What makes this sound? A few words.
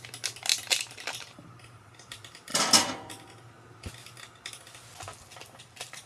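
water tap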